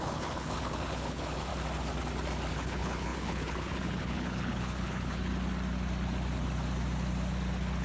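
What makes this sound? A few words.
trencher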